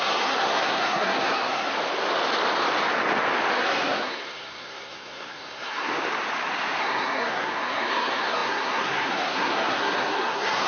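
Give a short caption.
Ocean surf breaking and washing up a sandy beach.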